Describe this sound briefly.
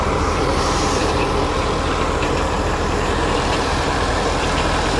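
Farm tractor engine running steadily while pulling a potato digger through the rows.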